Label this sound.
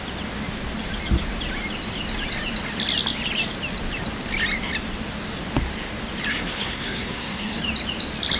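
bird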